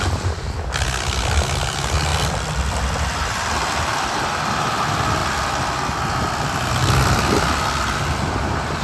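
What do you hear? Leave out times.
Diesel tractor engine running as it pulls away towing a trailer loaded high with sacks of potatoes.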